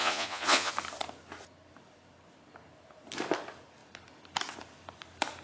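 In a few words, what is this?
paper bag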